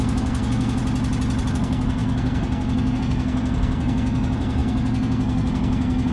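A small wooden fishing boat's engine running steadily at an even, unchanging speed, with a fast regular chugging.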